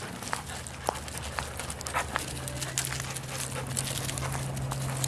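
Dogs moving about on wood-chip ground, with scattered short clicks and scuffs, over a steady low hum.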